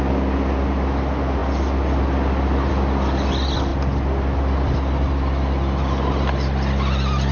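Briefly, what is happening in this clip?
Whine of a radio-controlled rock crawler's electric motor and gears, wavering up and down in pitch, over outdoor noise.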